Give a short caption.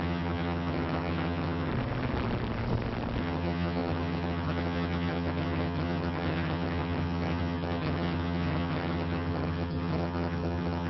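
Multirotor drone's motors and propellers in flight, heard from the camera on board: a loud, steady hum with a rushing whir over it.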